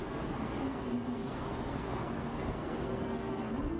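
Taiwan High Speed Rail 700T train rolling slowly alongside the platform as it draws to a stop: a dense, steady rumble and hiss with a thin high whine. The hiss eases near the end as the train halts.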